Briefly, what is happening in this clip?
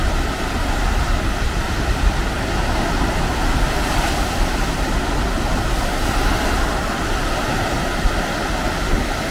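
Baltic Sea surf washing steadily onto the beach, with wind buffeting the microphone.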